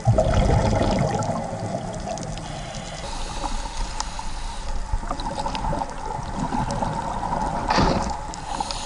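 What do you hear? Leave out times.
Muffled underwater sound through an action-camera housing.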